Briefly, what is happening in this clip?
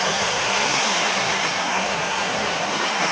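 The twin CFM56-7B turbofan engines of a Boeing 737-700 running at taxi power as the airliner turns on the runway to line up for take-off.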